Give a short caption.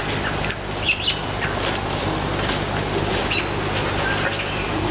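Small birds chirping in short, high, repeated calls over a steady outdoor hiss.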